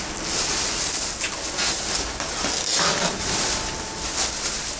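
Clear plastic bag crinkling and foam packing peanuts rustling as hands dig through a cardboard box, with a louder crinkle about three seconds in.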